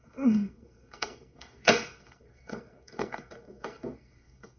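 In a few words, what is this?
cardboard box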